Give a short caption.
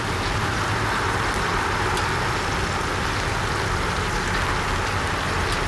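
Food frying in hot oil: a steady sizzle with a few sharp pops scattered through it.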